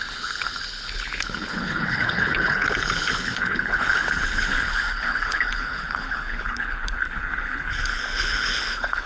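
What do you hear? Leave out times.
Scuba diver breathing through a regulator underwater.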